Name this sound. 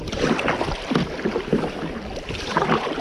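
kayak paddle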